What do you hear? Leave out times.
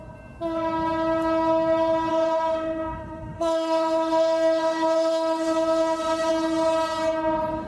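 Diesel locomotive horn sounding for a grade crossing as the train approaches.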